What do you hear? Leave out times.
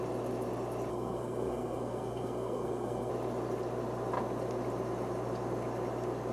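Aquarium filtration running with a steady hum and a constant bubbling of water.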